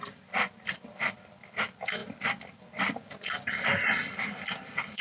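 A person chewing crunchy Cinnamon Toast Crunch cereal close to the microphone: a run of irregular crisp crunches, two or three a second.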